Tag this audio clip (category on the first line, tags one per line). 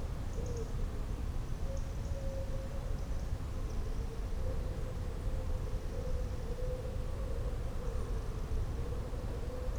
Soundscapes > Nature
raspberry-pi
field-recording
phenological-recording
nature
soundscape
natural-soundscape
meadow
alice-holt-forest